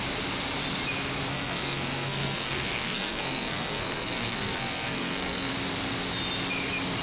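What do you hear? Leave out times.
Outdoor garden ambience: a steady hiss with a few short, high bird chirps scattered through.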